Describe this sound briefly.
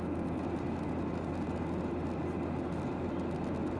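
Steady cabin drone of a Boeing 737-800 in flight, heard from inside the cabin at a window seat by the wing: a constant low engine hum from its CFM56-7B turbofans blended with the rush of airflow past the fuselage.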